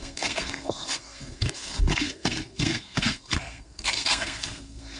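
Soft, irregular scrapes, crunches and snaps of soil and roots as a wild potato tuber is dug loose and pulled out of the ground by hand.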